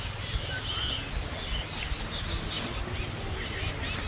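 Outdoor ambience of scattered bird chirps and insects over a low steady rumble, with no loud event.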